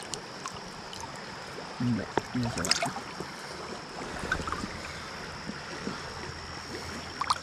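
Steady rush of river water around a chinook salmon held in the current for revival, with two brief low voice sounds about two to two and a half seconds in.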